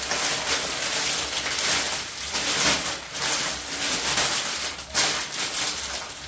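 Continuous rustling and crinkling of packaging being handled and opened to take out a scarf.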